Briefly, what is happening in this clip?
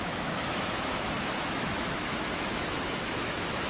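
Small waterfall cascading over rocks in a woodland stream: a steady, even rush of white water.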